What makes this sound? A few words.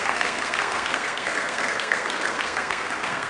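applause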